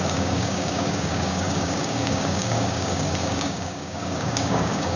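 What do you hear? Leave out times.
Peanuts, onion and green chilli frying in oil in a nonstick wok: a steady sizzle as a spatula stirs them.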